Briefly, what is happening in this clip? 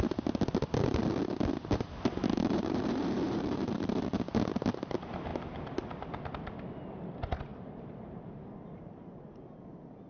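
Aerial fireworks shells bursting in a dense, continuous barrage of rapid bangs and crackle.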